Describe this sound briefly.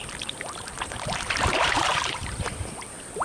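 Water splashing as catfish feed at the surface of a pond.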